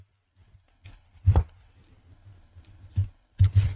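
A few light knocks and clicks from the opened plastic housing of a blood pressure monitor and its parts being handled. One comes about one and a half seconds in, a fainter one after three seconds, and a short run of clicks near the end.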